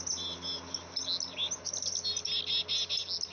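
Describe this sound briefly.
Black-capped chickadees chirping and calling in quick high notes, almost without pause.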